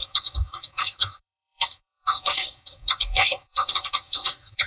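Computer keyboard keystrokes, a quick irregular run of sharp clicks, several a second, as text is typed into a form.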